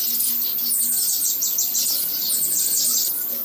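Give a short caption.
Small birds chirping, with repeated short high chirps that slide downward, over a faint insect hum.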